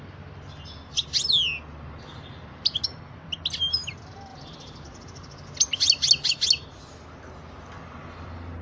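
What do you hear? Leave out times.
A songbird chirping.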